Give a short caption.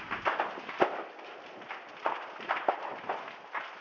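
Bubbling lava lake in Kilauea's overlook vent crackling and popping.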